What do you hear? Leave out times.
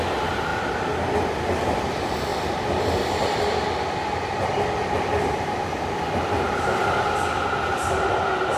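Tokyo Metro Hanzomon Line subway train pulling out of an underground station.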